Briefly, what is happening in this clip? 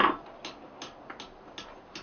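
Hand hammer forging a hot 6 mm mild steel bar on an anvil. Light taps.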